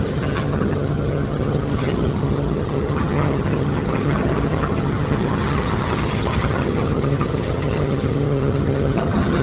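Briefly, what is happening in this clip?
SANY SY225 hydraulic excavator's diesel engine running steadily under working load, with bursts of rock scraping and clattering as the bucket digs blasted stone and tips it into a dump truck.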